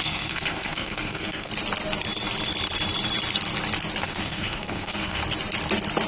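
Soya chaap pieces sizzling in hot oil in an iron kadai: a steady hiss with many small crackling pops.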